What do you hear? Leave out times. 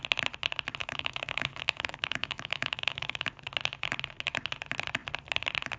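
Fast, continuous typing on a QK65 custom mechanical keyboard fitted with lubed Alpaca linear switches, a POM plate and GMK doubleshot keycaps: a dense, unbroken stream of key clacks.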